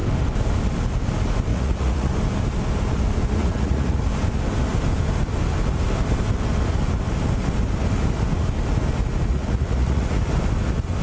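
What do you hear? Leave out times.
Wind rushing over the microphone of an FPV drone's onboard camera in flight, a loud steady buffeting.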